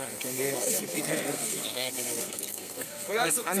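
Young men talking casually, with one voice getting louder about three seconds in, over a faint steady hiss.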